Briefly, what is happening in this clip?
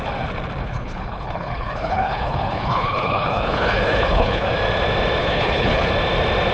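RC car's motor whining, its pitch climbing with each burst of throttle: several short pulls early on, a long steady run.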